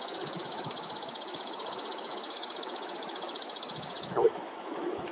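A faint, high, very fast buzzing trill, most likely an insect, running steadily and breaking off about four seconds in at a soft thump. It then resumes as a slower series of separate high ticks.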